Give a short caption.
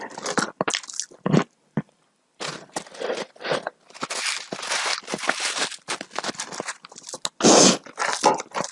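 Close-up chewing and crunching of a person eating a meal of rice, dal and vegetables by hand, in short irregular bites with pauses between.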